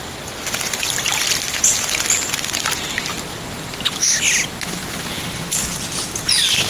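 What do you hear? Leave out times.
Eastern bluebirds bathing in a shallow bird bath: scattered bouts of light splashing and wing-fluttering in the water.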